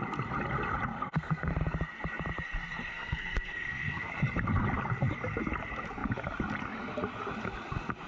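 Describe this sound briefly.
Underwater sound recorded through a dive camera's housing.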